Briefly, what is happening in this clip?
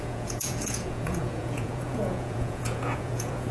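Light clicks and snaps of playing cards and clay poker chips handled on a felt table.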